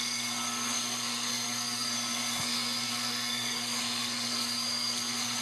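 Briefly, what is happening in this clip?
Surface grinder running steadily, its abrasive wheel grinding steel ball nut shim spacers.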